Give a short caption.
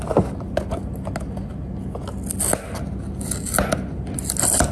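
Cardboard retail box of a die-cast model car being opened by hand.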